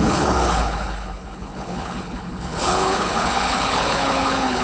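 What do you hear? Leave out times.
Off-road 4x4's engine revving hard in mud, in two loud spells.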